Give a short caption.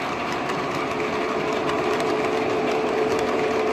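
OO gauge model trains running on the layout: small electric motors whirring with a steady whine, with the wheels running on the rails.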